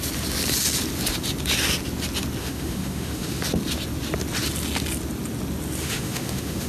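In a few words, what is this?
room tone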